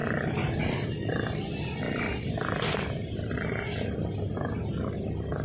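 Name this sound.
kitten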